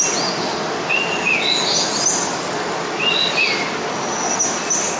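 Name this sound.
birds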